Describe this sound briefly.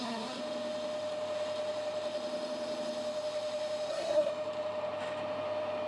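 Metal lathe running with a steady whine while an indexable-insert turning tool takes a cut along a metal bar toward a shoulder; the bar is a poor-machining material.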